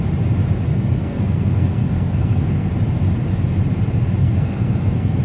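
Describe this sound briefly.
Steady cabin noise of a Boeing 747-8i airliner in cruise at about 36,000 ft: an even, low rush of engines and airflow heard from a passenger seat inside the cabin.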